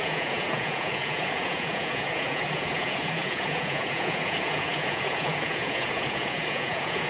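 Steady rush of a river flowing through a forest, with now and then a faint light tick.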